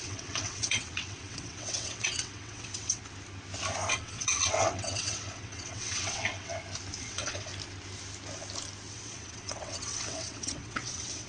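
A hand kneading half-boiled elephant yam pieces into a wet egg-and-flour masala coating in a steel bowl: soft squelching with scattered clicks of pieces and fingers against the bowl, loudest about halfway through. A steady low hum runs underneath.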